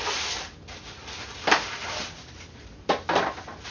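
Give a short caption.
Paper shopping bag and gift packaging being handled: irregular bursts of paper rustling and crinkling, with a few sharp knocks and clicks as items are set down.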